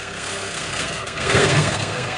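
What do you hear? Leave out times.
Metal spatula scraping under puff pastries on a parchment-lined metal baking tray.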